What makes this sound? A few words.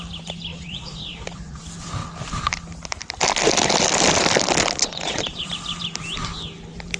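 plastic bag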